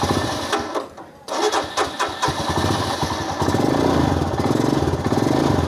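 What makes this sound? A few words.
motorcycle engine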